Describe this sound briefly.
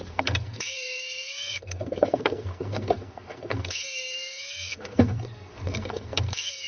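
Power drill running several times amid knocks and tool handling.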